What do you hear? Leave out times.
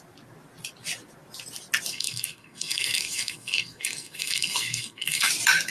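Scissors snipping through folded black plastic sheeting in a run of short, crisp cuts, with the plastic crinkling as it is handled.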